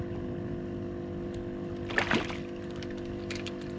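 A small redfish splashing at the surface as it is reeled to the boat, loudest about two seconds in, over a steady mechanical hum from the boat.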